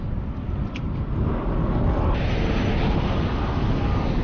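Jet airliner flying low overhead, a steady roar of jet engine noise that grows fuller and louder a little over two seconds in as it comes closer.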